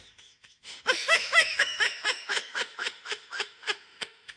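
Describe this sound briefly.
A person laughing out loud in three bouts of quick ha-ha pulses.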